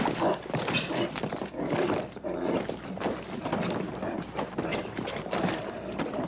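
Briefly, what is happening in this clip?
A horse bucking and stamping under a rider: irregular, heavy hoof thuds on dirt.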